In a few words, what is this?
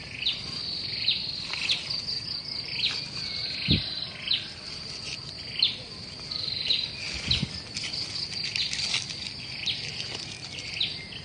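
insects and bird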